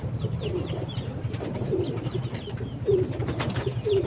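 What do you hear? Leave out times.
Racing pigeons in a loft cooing over and over, many short low falling coos overlapping.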